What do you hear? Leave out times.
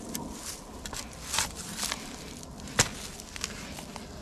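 Shovel digging into clay soil among dry leaves and grass: crunching and scraping with a few sharp knocks.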